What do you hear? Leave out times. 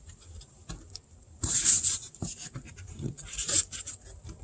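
A fingernail rubbing and creasing along the scored, folded edge of a paper diamond-painting canvas: a few short, quiet rustling strokes with pauses between them.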